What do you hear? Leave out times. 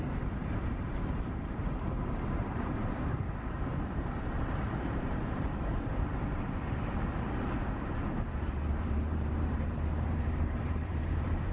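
Steady road noise and engine hum of a car driving in highway traffic, heard from inside the moving vehicle.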